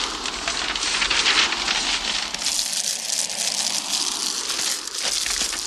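Sheets of paper rustling, flapping and crumpling in a dense crackle, loudest in the first two or three seconds and then thinning out.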